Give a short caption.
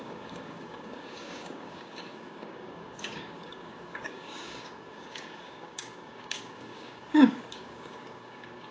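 A person chewing a mouthful of bacon burger with the mouth closed, making soft wet clicks and smacks.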